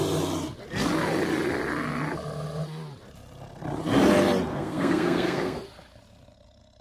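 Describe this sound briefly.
Bear roaring: three long, deep roars.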